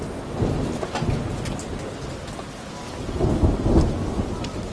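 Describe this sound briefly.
Rain falling on a city street.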